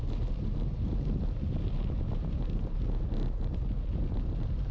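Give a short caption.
Steady, loud wind buffeting on an action camera's microphone while moving.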